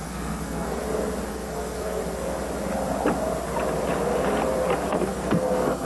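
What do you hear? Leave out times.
Car engine running and growing steadily louder.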